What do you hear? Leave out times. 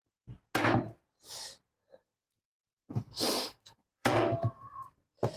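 A meat cleaver chopping a whole rooster into pieces on a wooden cutting board: several separate chops, unevenly spaced, with short silences between.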